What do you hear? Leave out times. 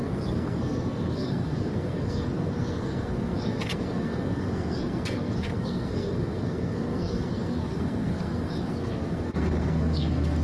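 Outdoor ambience: a steady low rumble.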